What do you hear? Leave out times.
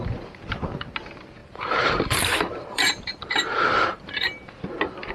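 Fishing tackle being handled: small sharp clicks and scraping, rustling sounds of rod, reel and line being adjusted, with a few short louder rustles.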